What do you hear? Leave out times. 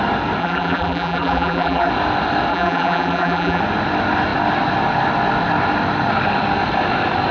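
Finned electric bench motor running steadily and spinning a drill chuck, with a common-rail injector control valve held against it to lap its seat with grinding paste.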